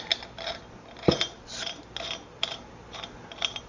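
Metal parts of a meat grinder head clicking and clinking as the cutting plate is fitted on, in a run of small irregular clicks with one sharper knock about a third of the way through.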